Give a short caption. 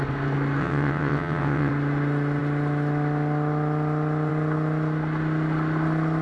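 Volvo S60R's turbocharged inline five-cylinder engine, heard through a 3-inch catless downpipe, straight pipe and Borla XR-1 muffler, while the car is driven.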